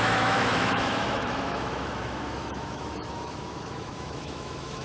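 A white minibus driving past close by and pulling away, its engine and tyre noise loudest at first and fading over the first couple of seconds, with a faint falling whine. After that a steady background noise continues.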